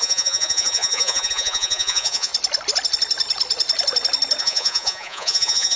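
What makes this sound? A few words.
woodpecker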